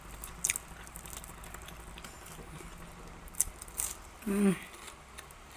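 Mouth sounds of a person chewing soft flour-and-sugar flatbread, with a few soft clicks and a brief hum about four and a half seconds in.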